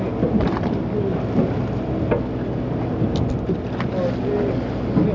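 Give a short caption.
A party boat's engine running with a steady drone, under wind on the microphone, with a few sharp knocks and clicks scattered through.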